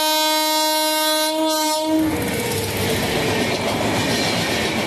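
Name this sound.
train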